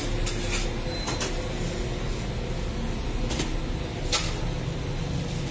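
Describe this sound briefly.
Steady drone of bakery machinery with a thin, high, steady whine, broken by scattered clicks and knocks of work at the oven.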